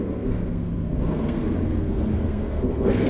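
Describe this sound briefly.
Rail train running by, its motor pitch rising and falling.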